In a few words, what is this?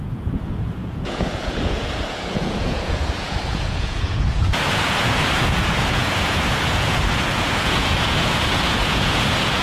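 waterfall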